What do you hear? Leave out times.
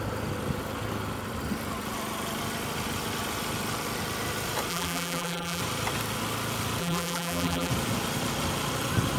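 Motorcycle engine running under way.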